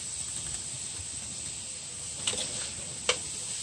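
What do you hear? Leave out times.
Tofu and onions frying in oil in a pan: a steady sizzling hiss.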